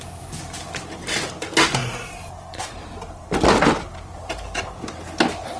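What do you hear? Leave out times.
Scattered knocks and clatter of 1/10-scale RC rock crawlers being handled and set down on a workbench.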